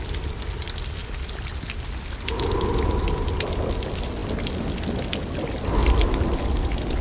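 Rain ambience: scattered drips and splashes over a steady wash of falling and pouring water, swelling louder twice.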